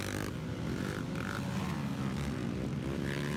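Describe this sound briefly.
Youth racing quads running laps on a dirt oval, their small engines droning and revving.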